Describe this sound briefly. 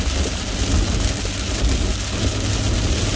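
Heavy rain on a moving car during a thunderstorm, heard from inside the cabin over a steady low road and engine rumble.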